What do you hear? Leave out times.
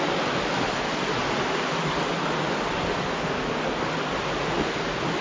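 Steady rush of water pouring from a canal lock's overflow into the canal.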